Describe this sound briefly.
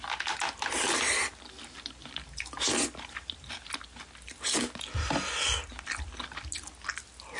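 Close-miked chewing of marinated grilled beef short ribs (LA galbi) and rice.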